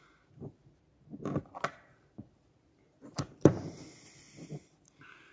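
Irregular small metal clicks and taps: a steel pick and a small screwdriver working the piston-pin circlip on a Stihl MS 150 TC piston, turning the clip in its groove. The sharpest click comes about three and a half seconds in.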